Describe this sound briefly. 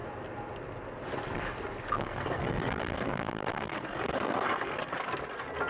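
Car running on a snowy road.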